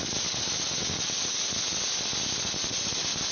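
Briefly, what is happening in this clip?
Pressure cooker whistling as it cooks dal: a loud, steady hiss of steam escaping from the valve.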